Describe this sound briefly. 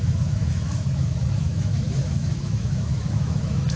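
A steady low rumble, like a nearby idling engine.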